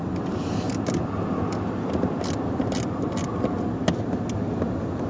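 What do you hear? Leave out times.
Irregular metal clicks and taps of a ratchet on a long extension working a screw on a blend door actuator, over a steady background noise.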